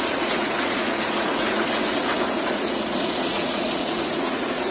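Steady hiss of air rushing past a phone microphone held while riding a bicycle.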